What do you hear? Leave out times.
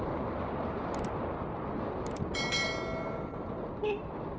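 Wind rushing over the microphone of a camera on a moving scooter, with road noise, steady throughout. A vehicle horn toots several times.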